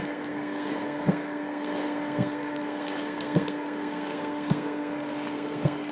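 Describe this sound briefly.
Steady machine hum, like a motor-driven blower.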